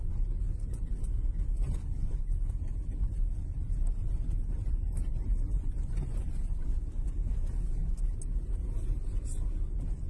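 Car driving on a snow-covered road, heard from inside the cabin as a steady low rumble of engine and tyres, with a few faint ticks scattered through it.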